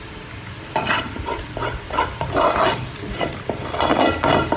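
Serving utensils and cutlery scraping and clinking against ceramic plates as food is moved and arranged on a plate, in irregular bursts, busiest and loudest about three and a half seconds in.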